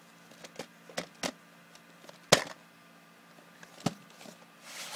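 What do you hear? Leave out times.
Scattered sharp plastic clicks and knocks as VHS cassettes and their cases are handled.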